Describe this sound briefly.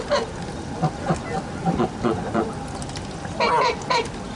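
Domestic geese honking now and then, a few calls at a time.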